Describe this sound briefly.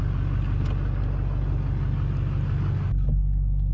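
Road vehicle's engine and road noise heard from inside the cab while driving, a steady low rumble.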